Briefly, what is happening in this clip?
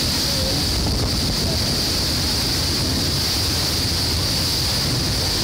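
Bridal Veil Falls pounding onto the deck just below, a steady, very loud rush of water with heavy spray and wind buffeting the microphone.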